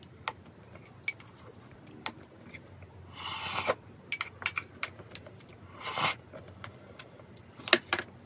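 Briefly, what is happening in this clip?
Eating sounds: scattered light clicks of a wooden spoon and chopsticks against ceramic bowls, with soft chewing.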